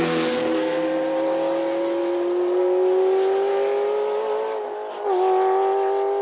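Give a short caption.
Porsche 917K's air-cooled flat-12 racing engine at full throttle.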